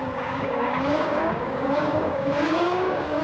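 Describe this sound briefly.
Toyota Supra drift car's engine revving hard in repeated quick surges, the revs climbing and dropping again and again as it drifts, with tyres squealing under a haze of noise.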